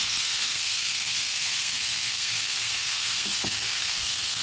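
Marinated chicken tikka pieces frying in very hot oil in a pan: a loud, steady, high sizzling hiss.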